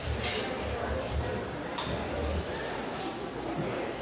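Handheld microphone handling noise: a run of low bumps and thuds as the mic is moved about, with one sharp click about two seconds in.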